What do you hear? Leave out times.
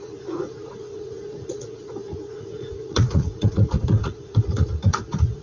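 Typing on a computer keyboard.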